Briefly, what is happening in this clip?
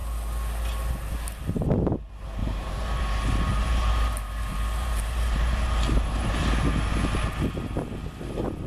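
Case IH tractor's diesel engine running steadily as it pulls a sugar beet harvester, with the harvester's machinery running alongside, a continuous drone with a deep low rumble and a few steady whining tones over it.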